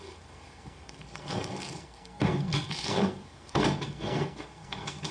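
A large raw boneless beef chuck being turned over and handled on a plastic cutting board, with two sharp thunks about two and three and a half seconds in and softer handling and knife-cutting sounds between them.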